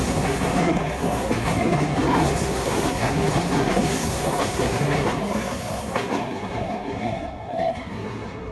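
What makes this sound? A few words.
train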